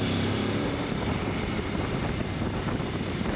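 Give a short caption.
Honda NC750X DCT's parallel-twin engine running as the motorcycle is ridden, under a steady rush of wind and road noise.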